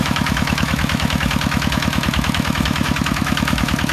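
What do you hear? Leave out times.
Two-wheel walking tractor's single-cylinder diesel engine running steadily under load, pulling a plough with steel cage wheels through wet paddy mud.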